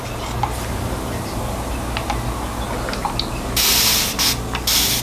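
Trigger spray bottle misting water onto wet hair: three short hissing sprays near the end, the first the longest, after a few faint clicks.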